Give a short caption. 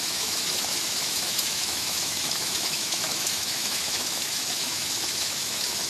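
Heavy rain mixed with small hail falling steadily: a dense, even hiss peppered with many sharp ticks of drops and hailstones striking.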